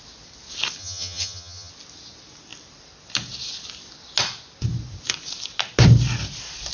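Close-up handling sounds of hand-stitching a leather grip onto a brass barrel: a needle and thread pulled through the leather, with scattered sharp clicks and scratchy thread pulls. A duller rustling thump of gloved fingers working the leather comes about five and a half seconds in.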